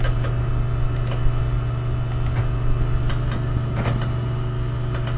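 Slot-loading CD-ROM drive reading a disc during a file copy. Its laser lens assembly makes irregular clicks and juddering sounds as it seeks, over a steady low hum.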